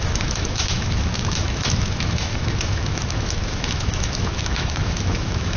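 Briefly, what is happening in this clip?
Rain and a crackling fireplace as a steady ambient bed: an even rain hiss and low rumble, with sharp crackling pops scattered throughout.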